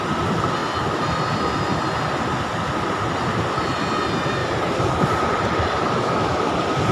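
Steady rush of river water flowing through rapids among rocks, with a faint steady high tone running under it.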